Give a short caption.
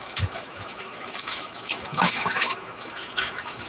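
Plastic-sleeved clear files being handled: scattered crinkles and taps of the plastic wrapping.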